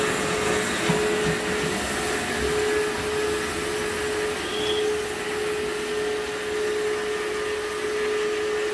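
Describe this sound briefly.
Saxon VII K narrow-gauge steam locomotive standing with steam hissing steadily under a steady whine.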